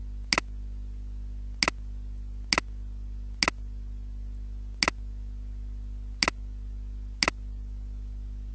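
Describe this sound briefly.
Nine sharp computer mouse-button clicks at irregular intervals, over a faint steady low hum.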